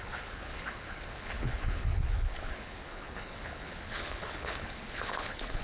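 Jungle undergrowth ambience: short high chirps from birds come and go, with leafy rustles and a few sharp twig-like snaps about five seconds in, and a brief low rumble about two seconds in.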